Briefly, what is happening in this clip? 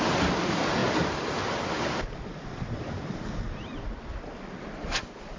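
Sea surf and running water washing against rocks, a steady rushing noise with wind on the microphone.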